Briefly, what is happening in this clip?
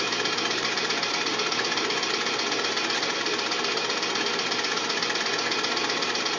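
Film projector running, a steady, fast mechanical clatter of the film transport.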